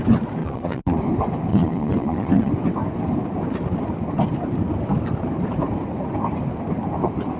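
Passenger train running along the track, heard from beside the carriage: a steady rumble of wheels on rail with irregular clicks and clacks, mixed with wind on the microphone. The sound cuts out for an instant about half a second in.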